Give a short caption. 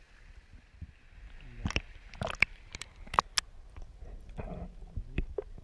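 Steady rush of a shallow river.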